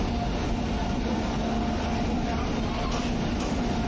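Indian Railways WAP-7 electric locomotive drawing a passenger train slowly into a station platform: a steady rumble with a steady hum.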